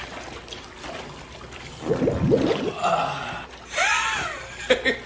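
A fart let off underwater in a hot tub: a low, wobbling, bubbling rumble through the water about two seconds in. About a second later comes a higher sound whose pitch rises and then falls.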